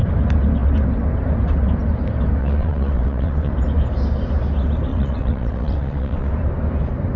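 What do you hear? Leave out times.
Low rumble of a Norfolk Southern doublestack freight train rolling away, fading slowly.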